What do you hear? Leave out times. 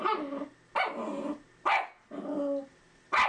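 Small dogs, a miniature poodle and a longhaired miniature dachshund puppy, barking and growling in play.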